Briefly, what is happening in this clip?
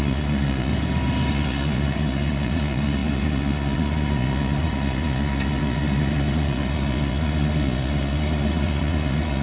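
Diesel locomotive engine running steadily at idle, a deep even rumble.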